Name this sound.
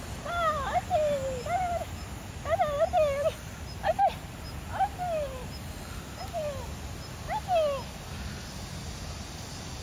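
dog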